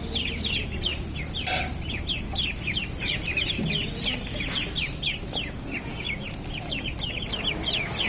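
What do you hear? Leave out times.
Ducklings peeping without pause, a steady stream of rapid, high peeps from several birds overlapping.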